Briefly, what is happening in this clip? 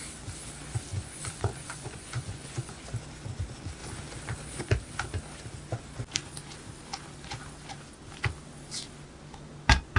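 Clinks and knocks of glass bowls and a utensil, with a soft scraping hiss, as potato starch and kinako are stirred together in a glass mixing bowl.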